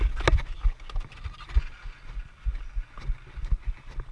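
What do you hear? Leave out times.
Low rumble of wind and movement on a body-worn action camera as the wearer moves around an outdoor dek hockey rink, with sharp clacks and knocks of sticks and ball on the plastic court.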